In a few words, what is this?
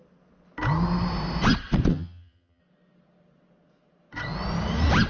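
drone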